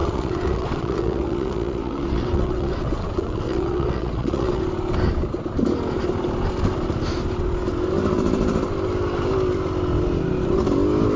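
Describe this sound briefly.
Yamaha dirt bike engine running under way on a trail, its revs rising and falling as it is ridden, close to the mic.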